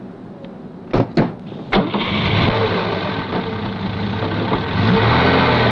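A car door shuts with two sharp knocks a little over half a second in. Then a Volkswagen Beetle's air-cooled flat-four engine starts and runs, getting louder and steadier from about four and a half seconds in as the car pulls away.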